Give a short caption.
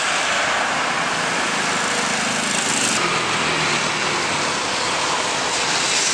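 Steady jet engine noise of an Airbus A320neo with CFM LEAP-1A engines landing and rolling out along the runway.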